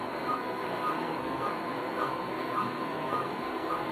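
Patient monitor beeping once per heartbeat: short, evenly spaced high beeps a little under two a second, over a steady high tone and equipment hum.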